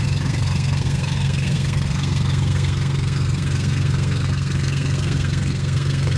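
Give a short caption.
A boat's engine running steadily under way, a low even drone, with a constant hiss of wind and water over it.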